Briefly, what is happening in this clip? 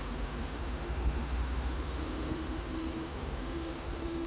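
Insects trilling: a steady high-pitched trill.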